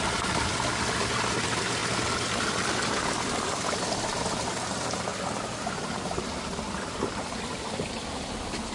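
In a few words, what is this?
fountain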